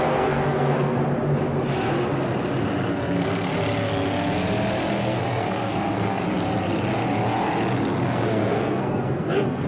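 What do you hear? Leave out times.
Monster truck supercharged V8 engines revving hard, their pitch rising and falling again and again under throttle.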